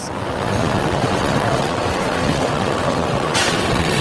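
Street traffic noise with a steady vehicle engine rumble, and a brief sharp hiss about three and a half seconds in.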